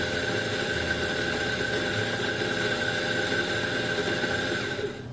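Electric espresso grinder running steadily as it grinds coffee beans into a portafilter, then cutting off about four and a half seconds in.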